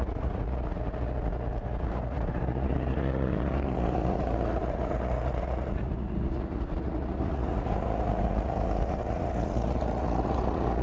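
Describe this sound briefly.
A Yamaha Bolt's air-cooled V-twin engine running under way at road speed. Its note rises through each gear and drops at several shifts.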